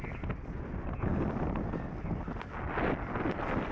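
Wind buffeting the microphone: a loud, low, steady rush of wind noise, with a few faint knocks.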